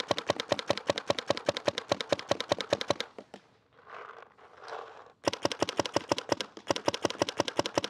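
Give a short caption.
GOG eNMEy mechanical paintball marker, run on a compressed-air tank, firing a long rapid string of shots as fast as the trigger can be pulled.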